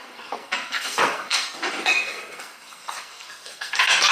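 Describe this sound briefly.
Dishes, pots and utensils clattering in bursts of knocks and clinks as they are handled and set down on a kitchen counter.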